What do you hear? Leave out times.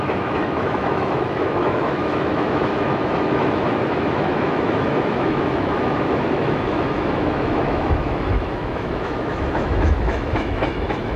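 Freight cars of a Conrail freight train rolling past.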